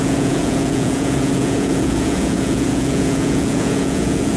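Steady mechanical drone of coffee-roastery machinery running, a constant hum with one held mid-low tone over a low rumble.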